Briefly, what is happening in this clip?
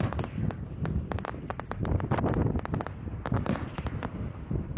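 Fireworks display.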